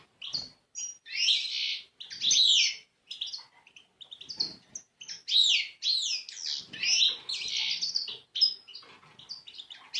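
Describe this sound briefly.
Caged European goldfinches in breeding condition twittering and singing, a steady stream of quick, high chirps and trills.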